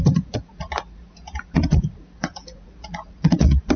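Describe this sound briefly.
Scattered, irregular clicks of a computer mouse and keyboard keys, with a few soft low thumps among them.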